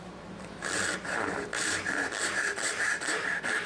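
Brass-backed dovetail saw cutting a small walnut scrap, starting about a second in with quick back-and-forth strokes, about three a second.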